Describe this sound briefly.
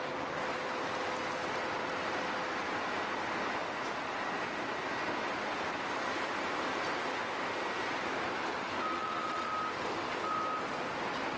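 Steady din of heavy machinery: excavator diesel engines running and a mobile crusher working on concrete rubble.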